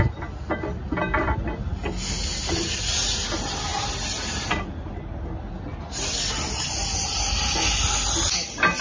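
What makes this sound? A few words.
spray jet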